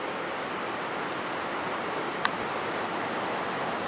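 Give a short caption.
Steady rush of river water flowing over a gravel shallow, with a handful of short, sharp ticks scattered through it.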